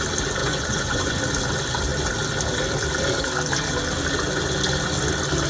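Kitchen faucet running into the sink with a steady rush of water, left open to flush bleach-treated water out of the plumbing after the well has been shock-chlorinated.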